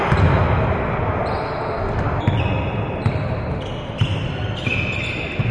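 Live game sound from a basketball game in a large gym: the ball bouncing on the wooden court with scattered knocks, short high squeaks of sneakers on the floor, and a faint background of players' voices echoing in the hall.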